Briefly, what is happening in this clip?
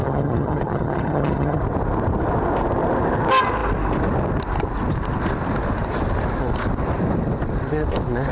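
Riding noise from a mountain bike rolling over paved streets: a steady rush of wind on the handlebar camera's microphone mixed with tyre rumble and frame rattle, with many small knocks from bumps in the surface.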